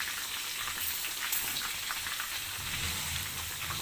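Masala-coated fish pieces deep-frying in hot oil in a wok: a steady sizzle with a few faint pops.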